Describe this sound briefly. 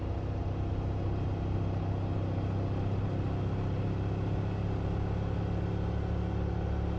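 Motorcycle engine breathing through an Akrapovic header and the stock muffler, recorded onboard while riding.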